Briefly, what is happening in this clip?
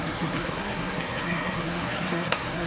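Stinky tofu deep-frying in hot oil.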